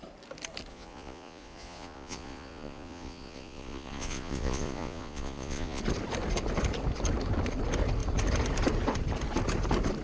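Mountain bike descending a dusty dirt singletrack: knobbly downhill tyres rolling over dirt and roots, with the chain and frame rattling over the bumps and wind on the camera microphone. It grows louder as speed builds, from about four seconds in.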